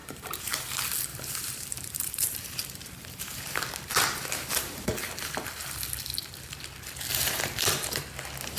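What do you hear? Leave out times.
Slime packed with foam beads and plastic add-ins being squished and folded by hand: crinkling and sticky crackling with many small pops.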